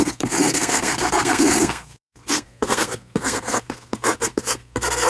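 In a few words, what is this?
marker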